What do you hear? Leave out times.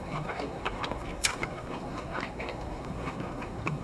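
A person biting and chewing a cinnamon-sugar coated churro donut: crisp crunches and wet mouth clicks.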